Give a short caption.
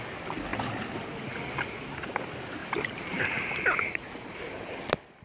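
Sea water lapping and sloshing around a camera held at the surface, with brief distant voices.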